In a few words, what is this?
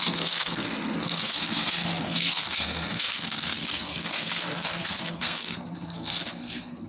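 footsteps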